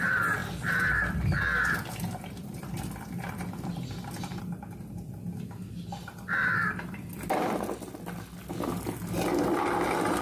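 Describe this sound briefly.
Cooking water from boiled chickpeas poured out of a pressure cooker through a perforated aluminium colander.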